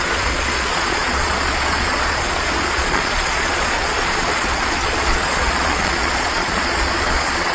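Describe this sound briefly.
Small mountain brook running over stones, a steady rushing and babbling, with occasional low rumbles.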